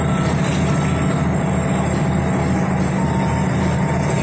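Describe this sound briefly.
Boat engine running steadily with a low, fast-pulsing rumble, under a constant hiss of wind and water rushing past.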